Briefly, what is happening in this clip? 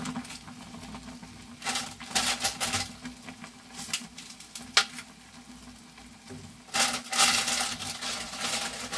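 Ramen broth boiling in a glass saucepan on a radiant electric cooktop.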